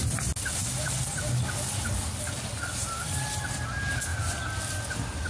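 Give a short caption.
Chickens clucking and calling in short, repeated pitched notes.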